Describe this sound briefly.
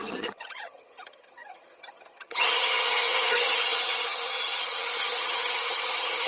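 A few light handling clicks.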